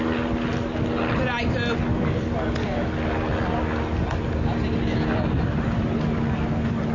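Spectators' voices at a baseball field, with a loud rising shout about one and a half seconds in, over a steady low mechanical drone. A few sharp clicks come later.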